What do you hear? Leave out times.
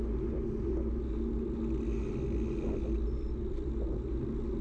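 Steady low wind rumble and tyre noise on a camera riding along on a bicycle at speed.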